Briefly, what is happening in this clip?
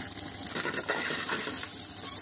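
A steady low hum.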